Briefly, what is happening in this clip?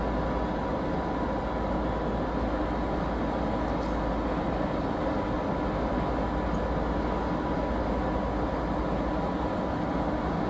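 TEP70BS passenger diesel locomotive's V16 diesel engine running steadily as the locomotive slowly pulls away with a train, with a low rumble and a steady high whine over it.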